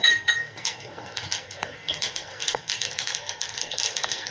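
Black mustard seeds spluttering in hot oil in a steel kadhai: irregular sharp pops and crackles, growing more frequent toward the end.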